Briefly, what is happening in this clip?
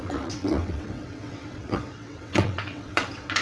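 Irregular plastic clicks, taps and knocks from the grey plastic motor head of a Morgan 3-in-1 vacuum cleaner as it is handled and turned over by hand.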